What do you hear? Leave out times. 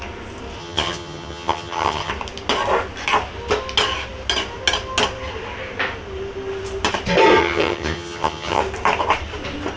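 Metal spoon scraping and clinking against a metal kadai while stirring lentils roasting in a little oil: irregular scrapes and taps.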